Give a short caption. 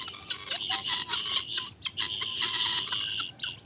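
A flock of helmeted guineafowl giving their alarm call at a snake: many birds chattering at once in rapid, overlapping calls.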